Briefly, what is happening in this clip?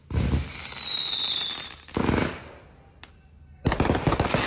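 Aerial fireworks going off: a dense run of bangs and crackle.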